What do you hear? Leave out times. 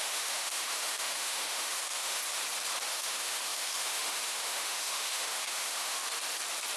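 Light rain falling steadily: an even, high-pitched hiss sprinkled with many separate sharp ticks of single drops landing.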